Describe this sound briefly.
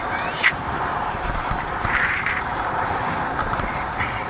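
Wind rushing over an action camera's microphone, mixed with bicycle tyre and road noise.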